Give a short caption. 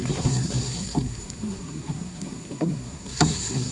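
Water sloshing and lapping against a plastic kayak hull, with scattered short knocks and clicks from gear on the boat.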